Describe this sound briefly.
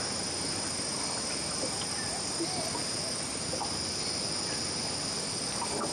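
Tropical rainforest insect chorus: a steady, high-pitched buzzing.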